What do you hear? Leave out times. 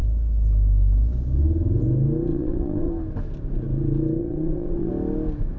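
2017 Ford Focus RS's turbocharged 2.3-litre four-cylinder, heard from inside the cabin under hard acceleration.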